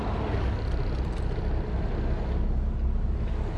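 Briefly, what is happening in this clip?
Semi truck's diesel engine running at low speed, a steady low drone, as the tractor-trailer is slowly backed toward a loading dock.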